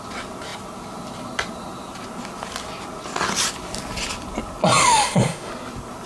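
Two quick coughs, about half a second apart, loud against a quiet room, preceded by a faint click and a soft rustle.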